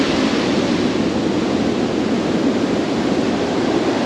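Steady, even rush of ocean surf washing onto a beach at high tide.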